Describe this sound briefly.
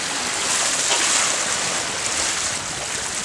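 Steady rushing hiss of water along the hull of a sailing yacht under way, with some wind.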